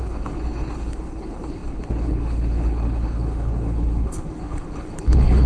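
Low, steady road and engine rumble inside the cab of a moving Toyota Hilux diesel pickup. The rumble steps up and down a few times and gets clearly louder near the end.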